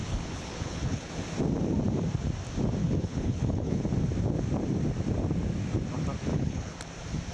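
Wind rumbling and buffeting on the camera microphone over the steady wash of surf; the gusty rumble grows heavier about a second in.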